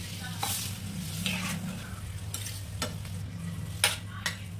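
A spatula stirring and scraping through a pan of paneer and vegetable curry, its gravy freshly thinned with water and sizzling. The spatula knocks sharply against the pan several times, loudest about four seconds in.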